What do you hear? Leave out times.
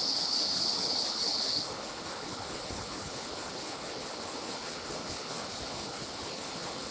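Background chorus of calling insects.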